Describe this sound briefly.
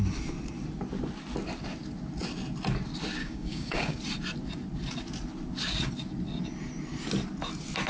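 Carving knife paring small cuts in a wooden figure: faint, irregular short scrapes and clicks of the blade cutting into the wood as the teeth are rounded over under the lip.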